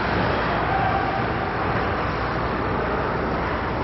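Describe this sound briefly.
Steady wash of ice-rink noise during a hockey game.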